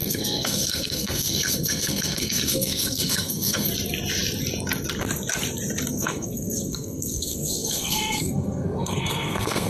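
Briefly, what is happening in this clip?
Hands rubbing spice masala paste onto a raw fish in a steel plate.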